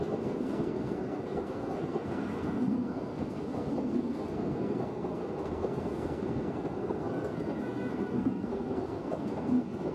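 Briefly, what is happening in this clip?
ICF Medha EMU electric train sounding its horn in five long blasts of one steady tone.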